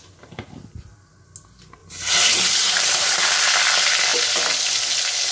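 A few faint clicks, then about two seconds in raw potato pieces go into hot oil in a kadai and it starts sizzling loudly and suddenly, a steady frying hiss that eases only slightly.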